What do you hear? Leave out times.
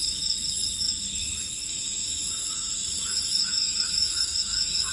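Tropical rainforest ambience: a steady, high insect chorus, over which a bird calls in runs of short repeated notes, coming and going several times.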